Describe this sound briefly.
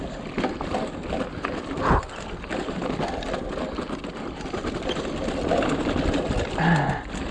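Mountain bike riding fast down a rough dirt and rock trail: a steady rattle from the chain and frame and the tyres running over dirt and stones, broken by sharp knocks as the bike hits bumps and rocks.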